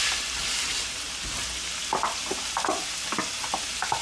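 Diced bacon and potatoes frying in clarified butter in a pan: a steady sizzle that is strongest in the first second, as chopped onions are tipped in. From about two seconds in, a run of light knocks and clicks sounds over the sizzle.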